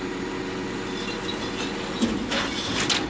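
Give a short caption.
Front-loader garbage truck's diesel engine running under hydraulic load while its forks hold a steel bulk bin tipped over the hopper.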